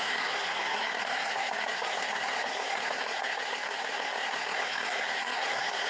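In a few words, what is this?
diesel engine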